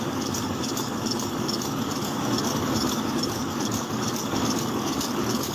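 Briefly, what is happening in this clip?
Old horizontal single-cylinder stationary diesel engine with a heavy flywheel running steadily under belt load, a rapid, even mechanical clatter.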